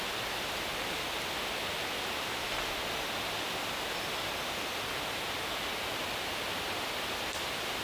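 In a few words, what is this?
forest ambience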